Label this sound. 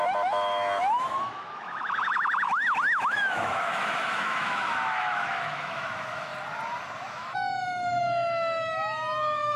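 siren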